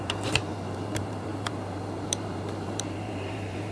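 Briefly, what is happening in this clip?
Steady low hum and room noise, with a few scattered light clicks spread through it.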